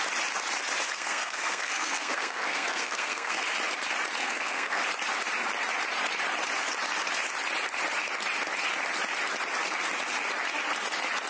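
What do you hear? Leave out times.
A small audience applauding steadily.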